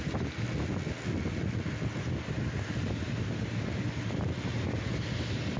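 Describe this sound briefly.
Wind buffeting the microphone of a camera moving through traffic, over the steady drone of small motorcycle engines.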